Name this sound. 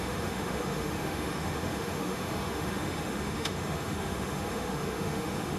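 aircraft cockpit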